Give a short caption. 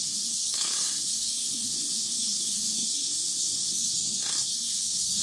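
Steady high-pitched hiss with a faint low rumble beneath it. A few short chirps break in.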